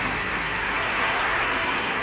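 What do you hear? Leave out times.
Road traffic passing, with cars swelling in and out, over the steady running of a truck-mounted crane's engine.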